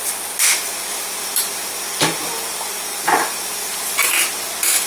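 A few scattered short clicks, knocks and a brief rattle, the sharpest about half a second in, from seasoning containers and kitchen utensils being handled while spices go into the pan.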